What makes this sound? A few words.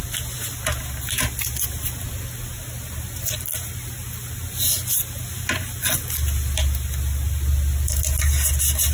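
paper handling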